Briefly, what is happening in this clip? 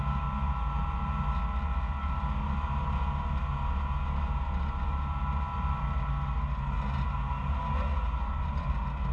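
Koehring 440 dragline's engine running steadily and loudly, heard close from the operator's seat as it works the cables to drag the bucket through the water and hoist it.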